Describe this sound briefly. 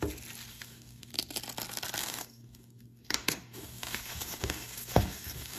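Plastic bubble wrap crinkling and crackling as it is pulled off a small cardboard box by hand.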